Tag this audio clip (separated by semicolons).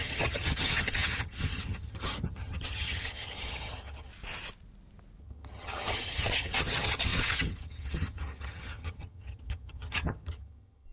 books; turning-pages; turn; turning; flip; page; flick; magazine; ASMR; pages; reading; newspaper; book; read; paper; flipping